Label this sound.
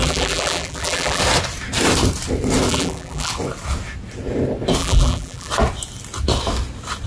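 plastic wrap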